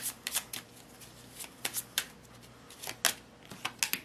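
A deck of tarot cards being shuffled and worked in the hand, with cards pulled out and laid down: an irregular string of crisp card flicks and snaps, the sharpest about three seconds in.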